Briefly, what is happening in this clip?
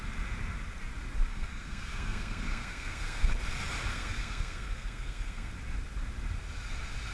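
Wind buffeting the microphone in uneven gusts, over the steady wash of surf breaking and running up the beach.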